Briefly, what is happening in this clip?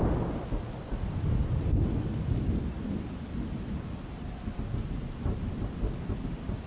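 Thunderstorm: steady rain with thunder rumbling several times.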